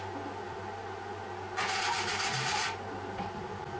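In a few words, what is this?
welding arc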